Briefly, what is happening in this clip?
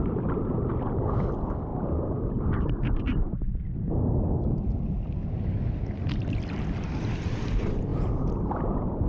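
Seawater sloshing and splashing against a waterproof action camera held at the surface, heard muffled as the housing dips in and out of the water.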